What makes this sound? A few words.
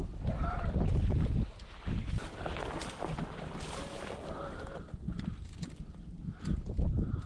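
beagle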